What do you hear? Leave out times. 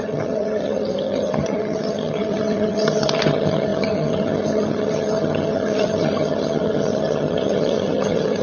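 Industrial ultrasonic cold-fog humidifier running with a steady hum made of several steady tones over a faint hiss.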